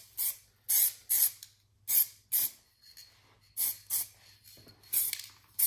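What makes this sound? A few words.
spray can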